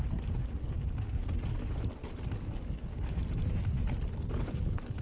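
Haro Shift R7 full-suspension mountain bike descending a dirt trail: a steady low rumble of tyres and wind buffeting the microphone, with frequent sharp clicks and rattles from the bike.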